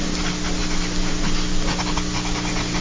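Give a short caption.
TWSBI Diamond 580 fountain pen with a steel medium nib writing on paper: light scratching of the nib as a line of handwriting is put down. A steady low hum runs underneath.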